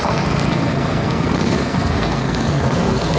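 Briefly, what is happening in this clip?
A line of SUVs and a passenger van driving past close by, one after another: a steady rumble of engines and tyres on the road.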